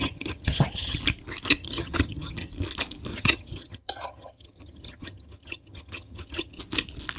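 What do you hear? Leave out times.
Close-miked chewing and crunching of spicy stir-fried cuttlefish and a steamed cabbage-leaf wrap: rapid wet crunches and mouth clicks. Brief pauses come between mouthfuls.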